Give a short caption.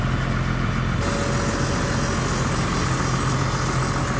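Engine-driven 425 cfm portable screw air compressor running steadily with a low engine hum, its sound shifting in character several times.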